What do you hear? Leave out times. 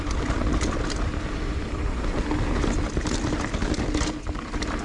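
Mountain bike riding fast down a rough dirt singletrack, picked up by the GoPro on the bike or rider. Tyres roll over dirt, roots and leaves while the bike rattles and clicks over the bumps.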